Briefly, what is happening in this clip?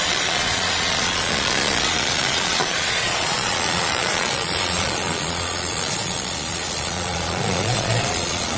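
Gas welding torch hissing steadily as it welds the exhaust's middle muffler section, over a fluctuating low rumble of vehicle engines.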